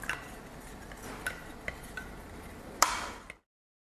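A metal spoon stirring in a glass measuring jug as espresso is poured into milk and condensed milk, with a few light clinks of spoon on glass and a sharper clink about three seconds in. The sound cuts off abruptly shortly after.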